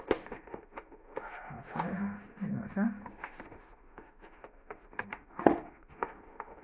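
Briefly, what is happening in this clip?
Cardboard packaging and a clear plastic blister tray being handled and pulled open: a run of crinkles, scrapes and sharp clicks.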